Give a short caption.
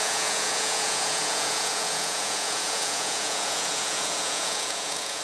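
A cordless drill runs steadily, spinning a slant-six distributor so that its ignition points open and close and fire the coil, the spark jumping from the coil lead to ground. The speed stands for about 1300 engine rpm, just off idle.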